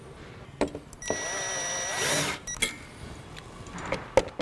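Cordless drill/driver running for about a second and a half, driving a mounting screw part way in on a wine cooler's cooling kit, with its motor's pitch wavering. A few light clicks before and after.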